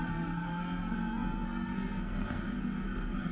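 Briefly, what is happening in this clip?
An MGA race car's engine at racing speed, heard from the open cockpit. Its pitch climbs under acceleration and drops as the driver lifts and shifts through the corners, over a steady low rumble of wind and road noise.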